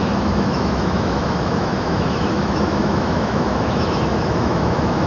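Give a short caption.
Outdoor dawn ambience.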